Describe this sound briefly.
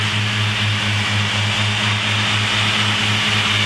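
Claas Cougar 1400 self-propelled mower running steadily under load while mowing grass.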